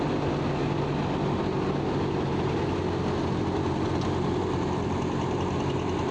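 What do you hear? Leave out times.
Engine-driven rice huller running steadily while paddy is fed through it: a continuous engine drone with a constant hiss over it.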